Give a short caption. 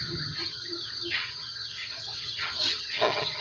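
Birds chirping.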